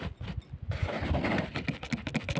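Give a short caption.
Plastic trigger spray bottle pumped rapidly, squirting water onto loose dirt.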